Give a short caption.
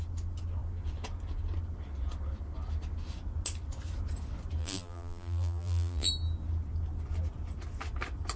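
Paper and small craft tools being handled on a work table: scattered light taps and clicks as journal pages are turned and things are picked up and set down.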